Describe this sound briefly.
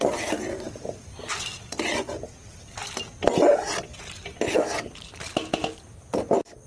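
Steel ladle scraping fried coriander seeds out of a steel wok and tipping them into a steel bowl, a run of scrapes and clinks of steel on steel.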